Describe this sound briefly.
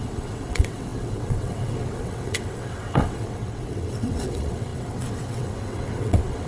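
Ripe tomatoes being handled and set down on a wooden cutting board and in a glass bowl: a few scattered soft knocks.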